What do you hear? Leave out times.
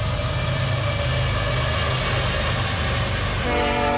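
A freight train's diesel locomotives passing close by, with a steady low engine rumble and rolling-car noise.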